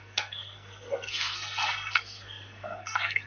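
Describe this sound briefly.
Water splashing and sloshing around a person wading and lunging forward in a shallow stream. It comes in a few bursts.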